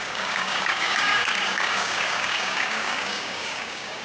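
Arena crowd applauding with scattered claps, the applause slowly dying away.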